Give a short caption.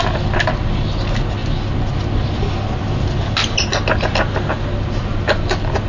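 Young European ground squirrels scuffling and scrabbling in a plastic-bottomed cage.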